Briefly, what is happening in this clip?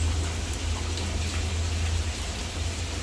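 Rain falling steadily, with many individual drops tapping close by, over a low steady rumble.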